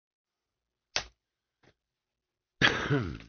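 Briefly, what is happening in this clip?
Hands handling a cardboard trading-card hobby box.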